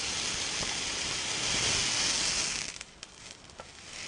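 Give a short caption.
Beef steak sizzling steadily on the hot top plate of a PlayStation 3 converted into a grill.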